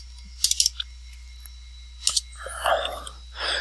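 A few sharp clicks from a computer keyboard and mouse as an amount is typed into a field. There is one click at the start, a quick run of three or four about two-thirds of a second in, and one more a little past two seconds.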